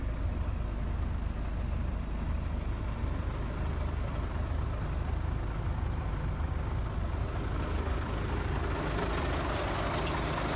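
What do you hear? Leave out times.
Iveco 440E42 truck's diesel engine idling steadily.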